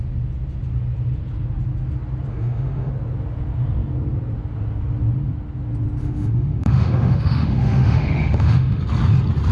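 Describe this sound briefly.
Car engines with loud exhausts.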